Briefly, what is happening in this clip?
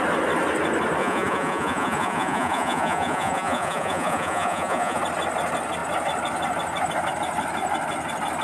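Rice combine harvester running while it cuts and threshes standing rice.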